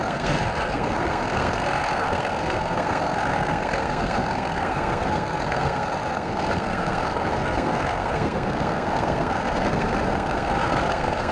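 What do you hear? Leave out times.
Class 31 diesel locomotive's English Electric 12SVT V12 engine working a passenger train, heard from an open coach window behind it. It is loud and steady, mixed with rushing wind and the rumble of wheels on the rails.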